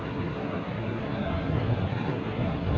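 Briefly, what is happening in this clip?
Surf washing on a sandy beach as a steady hiss, with wind buffeting the microphone in low gusts.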